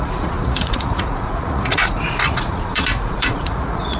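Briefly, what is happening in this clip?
Ratchet wrench clicking in quick runs of sharp ticks, again and again, as spark plugs are screwed back into an outboard motor's cylinder head.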